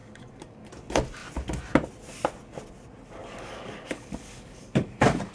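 Hands handling a cardboard trading-card box and its foil-lined packaging: scattered knocks and taps, the loudest two near the end, with a soft rustle and scraping in the middle.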